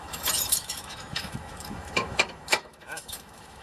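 Steel trailer safety chains clinking and jangling as they are handled and hooked onto a truck's hitch, a few sharp metallic clinks spread through the moment.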